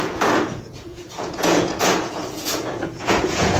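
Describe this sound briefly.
Irregular metal clinks and knocks of a hand tool and small steel parts being fitted to a sewing machine head.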